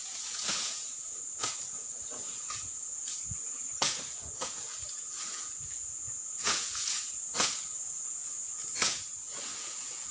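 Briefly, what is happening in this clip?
Steady high-pitched drone of an insect chorus in oil palm plantation undergrowth.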